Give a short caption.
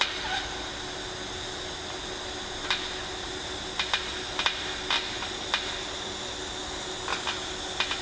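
TIG welding arc on thin-wall stainless steel pipe: a steady hiss with a steady hum, dotted with short sharp ticks.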